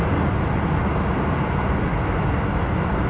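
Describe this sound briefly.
Keisei 3000-series electric train running at a steady speed, heard from inside the car as a steady low rumble.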